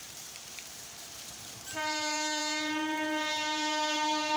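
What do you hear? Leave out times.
Steady rain falling.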